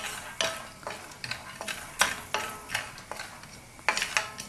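Wooden spatula stirring peanuts as they fry in oil in a frying pan. The nuts make quick scrapes and clicks against the pan, two or three a second, over a faint sizzle.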